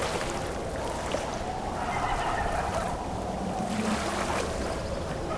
Mixed sounds to create a spooky waterside effect, evoking a scene of a haunted campsite by a river.
creepy, haunted, horror, lapping, scary, water, wilderness